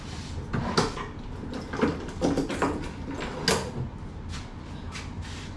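A series of about eight sharp slaps and knocks at uneven intervals, the loudest about a second in and just before four seconds, the later ones fainter, over a steady low hum.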